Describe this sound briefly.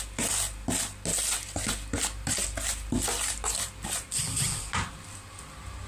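Wooden spoon stirring an olive-oil and spice marinade in a plastic bowl.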